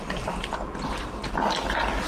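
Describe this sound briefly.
Maltese dogs eating chicken breast from glass bowls.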